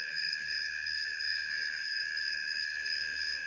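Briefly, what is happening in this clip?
Night insect chorus: several crickets trilling steadily at different pitches, the highest trill pulsing in a fast, even beat.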